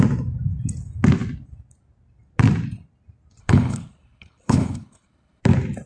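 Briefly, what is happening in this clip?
A basketball bouncing on a concrete court.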